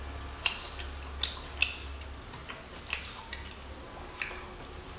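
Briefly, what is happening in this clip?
Eating sounds at a table: about six scattered, sharp clicks and clinks of a metal spoon against a plate, with soft mouth sounds of chewing, over a low steady hum.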